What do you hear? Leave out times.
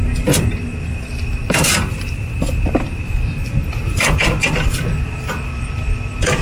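Metal kitchen tongs clicking against a grill grate and a plastic tub as chicken wings are picked up and dropped in.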